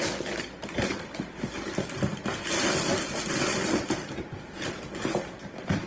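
A family-size cardboard cereal box being handled and turned over: the box and its bag of cereal rustle with a dense run of small clicks, and there is one sharper knock near the end.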